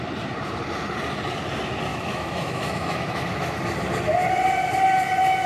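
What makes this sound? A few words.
steam train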